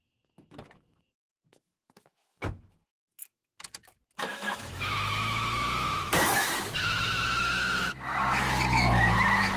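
A few scattered knocks and clicks, then a car engine starts about four seconds in and runs steadily. There is a sharp loud burst about six seconds in, and the engine swells louder near the end as the station wagon drives off.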